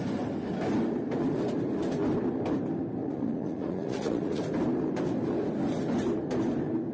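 Passenger coaches of a train rolling directly over the microphone: a loud, steady rumble of steel wheels on the rails, with clickety-clack knocks every second or so as the wheelsets pass over rail joints.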